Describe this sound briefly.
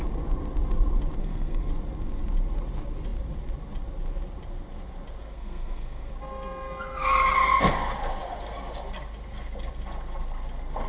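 Steady low rumble of a car on the road.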